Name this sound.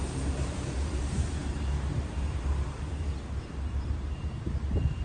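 diesel engine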